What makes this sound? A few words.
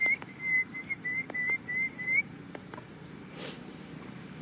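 whistle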